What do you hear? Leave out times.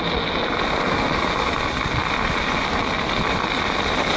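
Wind buffeting the microphone of a camera worn by someone riding an e-mountain bike, over a steady rushing from the bike's plus-size tyres rolling on wet asphalt.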